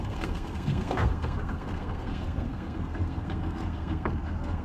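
Steady low rumble aboard a small open fishing boat: the outboard motor running at idle under wind and water noise. A few light knocks come through, one a little past a second in and one near the end.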